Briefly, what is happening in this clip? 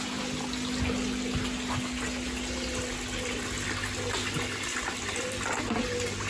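Water running and splashing steadily into a fish pond, with a low steady hum underneath and a few sharp knocks.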